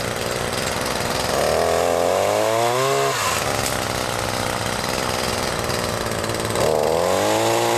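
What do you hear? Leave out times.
Echo PAS-2620's 25.4 cc two-stroke engine driving a power pruner chain saw, revved up and down several times as it cuts through branches, dropping back toward idle between cuts.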